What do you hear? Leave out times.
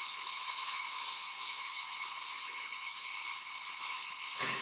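Portable ultrasonic homogenizer probe running in water.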